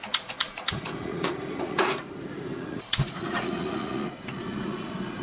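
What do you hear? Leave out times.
Cooking oil pouring from a square tin into a wide cast-iron frying cauldron, with clicks and knocks of metal.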